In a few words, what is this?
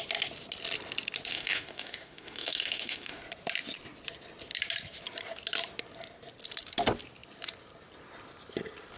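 plastic bottle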